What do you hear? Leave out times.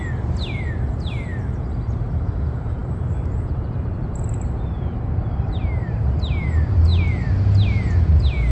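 A songbird singing.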